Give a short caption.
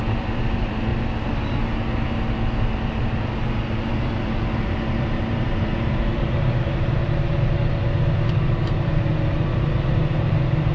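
John Deere 6215R tractor's six-cylinder diesel engine running steadily, a continuous drone.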